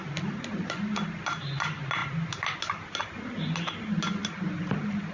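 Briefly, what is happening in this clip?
A plastic spatula tapping and scraping against a small ceramic bowl to knock chopped spring onions out.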